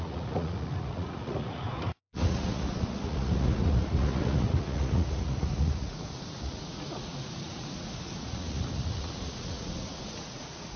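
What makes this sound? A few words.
wind noise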